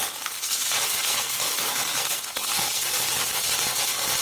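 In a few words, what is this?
MIG welder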